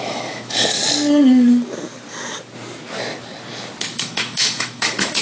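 A faint, short vocal sound with a falling pitch. Then, about four seconds in, a quick run of sharp smacks, roughly a dozen in under two seconds: a hand slapping bare skin on a leg.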